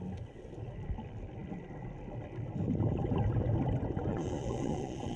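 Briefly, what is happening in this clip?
Scuba breathing through a regulator underwater.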